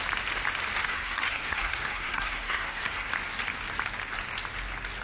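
Audience applauding, slowly dying down toward the end.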